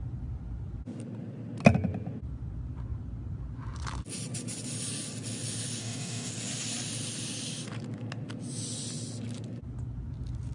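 A sharp snip about one and a half seconds in as scissors cut into a stress ball, then a loud hiss for about three and a half seconds as white foam is squeezed out of a cut stress ball, followed by a second, shorter hiss.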